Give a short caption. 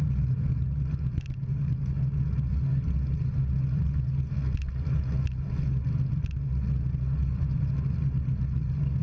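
Steady low wind rumble on the microphone of a camera moving at riding speed along a road, with road noise and a few sharp clicks.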